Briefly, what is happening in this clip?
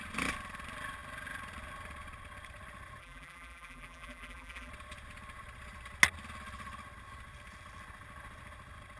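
Off-road dirt bike engine running as the bike climbs rocky singletrack, heard from a helmet-mounted camera.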